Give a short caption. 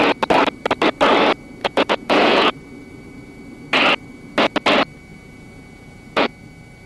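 Loud static-like bursts of hiss on a helicopter's headset intercom feed, cutting in and out irregularly about a dozen times over a low steady hiss.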